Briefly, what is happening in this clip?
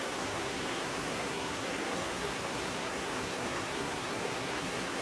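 Fast, turbulent creek water, swollen by recent rain, rushing through whitewater rapids: a loud, steady rush of water with no let-up.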